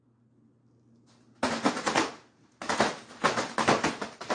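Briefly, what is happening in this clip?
Spinning ceiling fan blades repeatedly slapping a foil birthday balloon.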